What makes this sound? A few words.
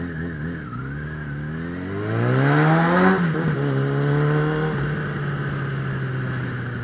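motorcycle engine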